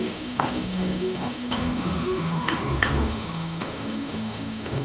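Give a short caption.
Shallots, green chillies, ginger, curry leaves and garlic sizzling in hot oil in a metal kadai, with a metal spoon scraping and clicking against the pan as they are stirred.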